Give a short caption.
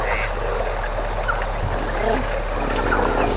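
Wetland ambience: insects calling in a steady, evenly pulsing high chorus.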